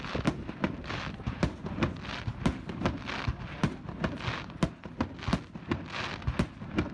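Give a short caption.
Fireworks display.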